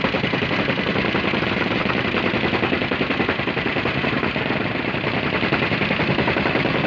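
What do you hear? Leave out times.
Two jumping-jack tamping rammers running together, their engines driving the feet into gravel in a fast, steady rattle of blows.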